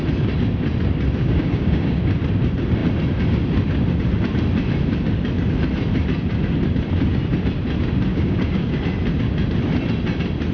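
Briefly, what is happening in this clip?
Freight train of covered hopper cars rolling steadily past, a continuous rumble of steel wheels on rail with light clickety-clack.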